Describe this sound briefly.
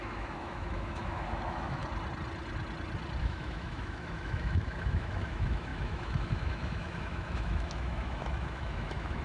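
Suzuki Carry DB52T kei truck's small three-cylinder engine idling steadily.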